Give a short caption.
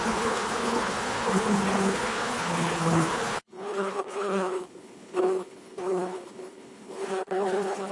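Flying insects buzzing. First comes a steady, high wing buzz.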